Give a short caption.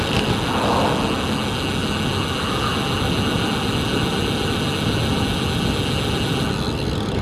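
Road bike riding, heard through the camera's microphone as a steady rush of wind and tyre noise.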